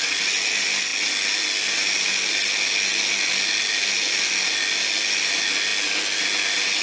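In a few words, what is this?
angle grinder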